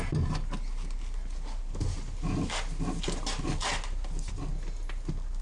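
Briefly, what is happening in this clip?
Bolt cutters worked on a link of 10 mm hardened chain: irregular metallic clicks, knocks and creaks as the jaws bite and the handles are pressed.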